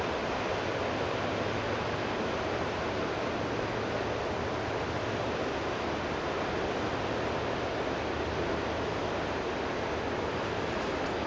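A steady, even rush of water and wind noise with a faint low hum beneath it, unchanging as the long hull of a bulk carrier barge slides past close to shore.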